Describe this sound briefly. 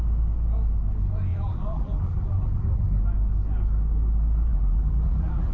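Volvo B9TL double-decker bus's six-cylinder diesel and ZF Ecolife automatic driveline running under way, heard inside the bus: a steady low rumble, with light rattles and clicks from the body.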